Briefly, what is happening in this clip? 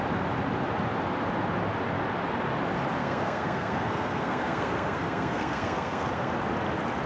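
Steady rushing noise of wind and water along the shoreline.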